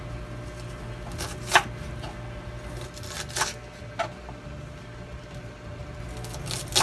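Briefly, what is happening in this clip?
Kitchen knife slicing an onion on a wooden chopping board.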